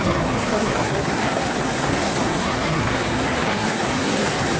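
Firefighting helicopter hovering low, its rotor and turbine engine running steadily.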